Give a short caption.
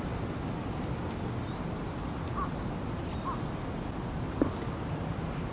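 Steady open-air background noise by a river.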